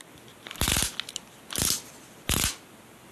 Sound effects > Other mechanisms, engines, machines
Ratchet/Mechanical Screwdriver cranking
Sound from a mechanical screwdriver action. Recorded with an LG Journey Phone